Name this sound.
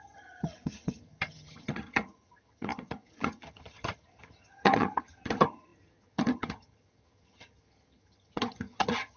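rooster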